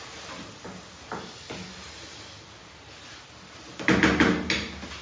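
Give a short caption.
Wooden spatula knocking and scraping against a frying pan as food is stirred on the hob, a few separate taps.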